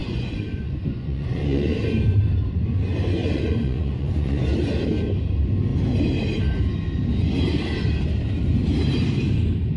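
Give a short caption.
Double-stack container freight train rolling past: a loud, steady rumble of the cars on the rails, with high wavering tones coming and going above it.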